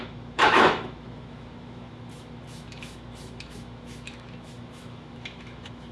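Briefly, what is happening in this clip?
Cordless drill running at a steady speed and cutting a hole through the car's sheet-metal floor pan: a constant whine under a dense, scratchy chatter.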